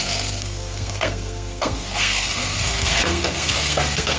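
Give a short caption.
Minced leek, onion, garlic and ginger sizzling in sesame oil in a stainless steel saucepan, stirred with a wooden spatula that scrapes and taps the pan in many short clicks.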